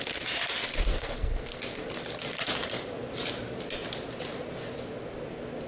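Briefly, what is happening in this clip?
Foil wrapper of an Upper Deck Stature hockey card pack being torn open and crinkled by hand.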